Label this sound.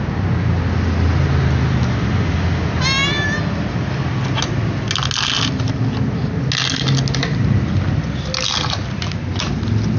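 cat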